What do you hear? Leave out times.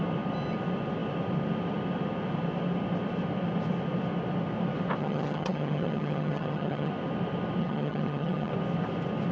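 Steady machine hum of room ventilation or instrument fans, with a thin high whine held throughout and a few faint clicks.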